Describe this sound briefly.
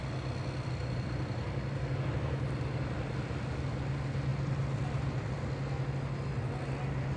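Tractor engine running steadily without revving, a constant low drone.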